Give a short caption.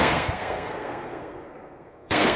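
Rifle shots at a covered firing line.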